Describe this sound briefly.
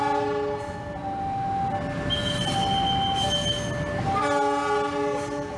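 A level crossing alarm dings steadily in two alternating tones throughout.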